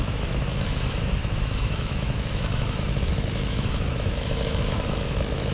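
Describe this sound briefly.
Tandem paramotor's engine and propeller running steadily in flight, a continuous low drone.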